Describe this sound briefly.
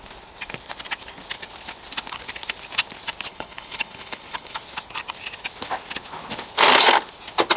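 Farrier's hoof knife scraping and paring infected horn from a horse's hoof, with scattered metal clicks and scrapes in irregular bursts.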